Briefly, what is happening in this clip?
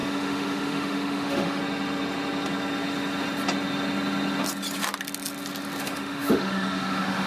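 Tractor-powered Logger firewood processor running steadily, its engine and hydraulics giving a constant drone, with a lower hum swelling in a few times as it works.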